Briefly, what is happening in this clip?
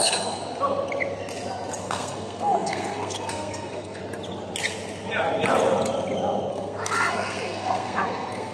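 Badminton rackets striking a shuttlecock during a doubles rally, short sharp hits at irregular intervals, ringing in a large echoing sports hall.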